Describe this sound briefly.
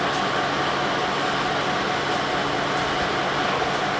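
Diesel locomotive engine idling steadily with a constant hum. It is heard through a camcorder's built-in microphone.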